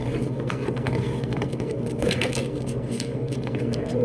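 Pokémon trading cards being handled and sorted in the hand: a few soft clicks and snaps of card stock, over a steady low hum.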